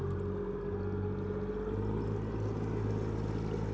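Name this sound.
boat engine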